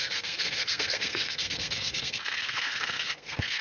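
600-grit wet-or-dry sandpaper rubbed by hand over the seal contact surface of a VW air-cooled engine flywheel, with a little lube, in rapid back-and-forth scrubbing strokes. The sanding polishes the surface smooth for the new flywheel seal. There is a short break and a low knock about three and a half seconds in.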